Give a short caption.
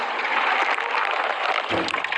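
Water sloshing and splashing around a pile of freshly caught fish, a dense crackly hiss full of small clicks and drips.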